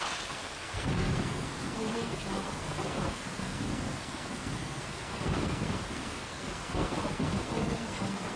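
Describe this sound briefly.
Light rain falling steadily, with repeated rolls of thunder.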